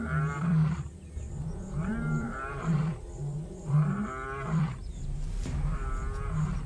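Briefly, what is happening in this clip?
Lion roaring.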